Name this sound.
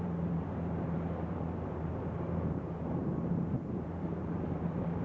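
boat engine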